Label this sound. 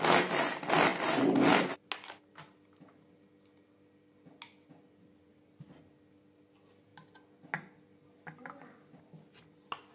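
food chopper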